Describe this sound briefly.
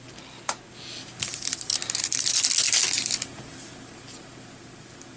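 Foil trading-card booster pack wrappers crinkling as they are handled and cut open with scissors.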